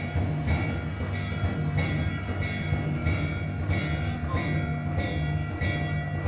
Hubli, Sri Gurunathrudha Swami Math, Bells & Co
India, Karnataka, Hubli, Sri Gurunathrudha Swami Math, Temple, Maha Shivaratri, Bells
25 February 2011, ~20:00